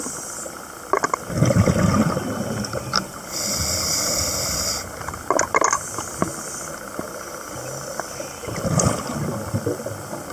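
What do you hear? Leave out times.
Scuba regulator breathing underwater.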